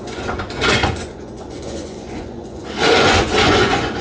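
A spoon scraping across the bottom of a cast iron skillet as thick sausage gravy is stirred: a faint scrape about a second in and a louder, longer one near the end.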